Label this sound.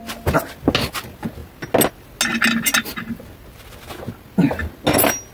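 hammer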